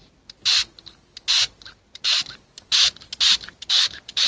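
Water spray bottle squirting in seven short hissing bursts, coming faster near the end.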